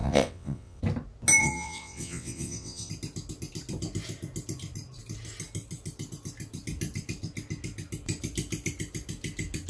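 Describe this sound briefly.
A few knocks and a ringing clink of a utensil against a bowl.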